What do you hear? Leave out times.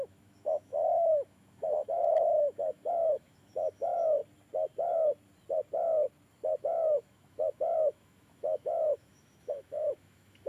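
Spotted dove cooing close by.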